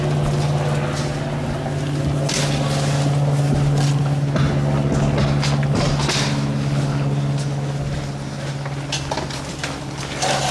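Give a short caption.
Steady low machine hum with scattered knocks and scrapes.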